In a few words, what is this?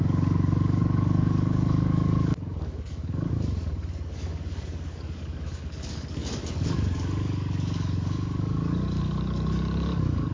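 motorcycle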